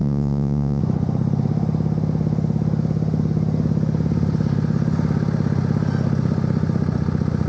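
Car engine idling steadily with an even low pulse.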